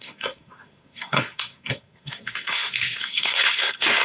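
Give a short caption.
Hockey card pack wrapper being torn open and crinkled by hand.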